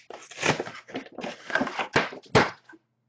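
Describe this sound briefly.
Plastic shrink-wrap on a hockey card hobby box crackling and tearing in irregular bursts as it is stripped off, with light knocks of the box being handled. A faint steady hum runs underneath.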